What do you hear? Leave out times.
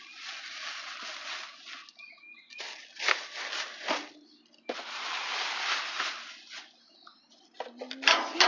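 Plastic bags crinkling and rustling as they are handled and rummaged through, in irregular bursts with many small crackles.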